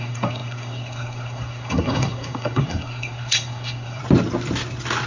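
A few scattered light taps and clicks from small objects being handled, with a sharp click a little past halfway and another soon after, over a steady low hum.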